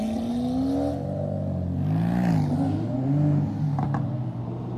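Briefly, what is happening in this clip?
Lamborghini Aventador's V12 running at low revs.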